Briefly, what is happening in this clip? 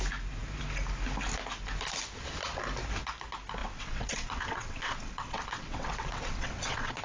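Close-up eating sounds: chewing and a utensil clicking and scraping against the container of tuna bibimbap, in irregular short bursts.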